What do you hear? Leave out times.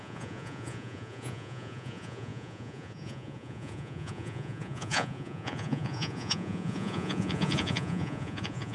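Metal clinks and taps of hand tools on the shaft and housing of a Massey Ferguson 135 tractor's opened rear transmission, over a low steady hum.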